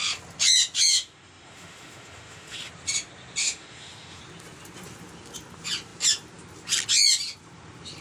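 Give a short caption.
Conures (small parrots) squawking in harsh, loud calls.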